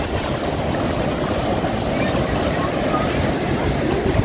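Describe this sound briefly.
Ocean surf washing onto a sandy beach in a continuous rush, with wind gusting on the microphone.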